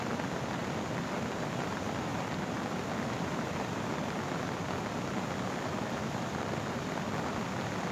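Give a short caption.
Flash-flood water rushing in a torrent down a street, a steady, unbroken rush of water.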